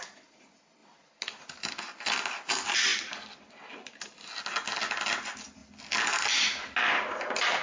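Velcro ripping as the pieces of a toy cucumber are cut apart with a toy knife: several crackly tears one after another.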